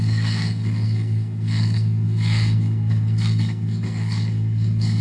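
Fire apparatus engine and pump running at a steady, unchanging pitch to feed the hose lines, with the hiss of high-pressure water streams swelling and fading over it.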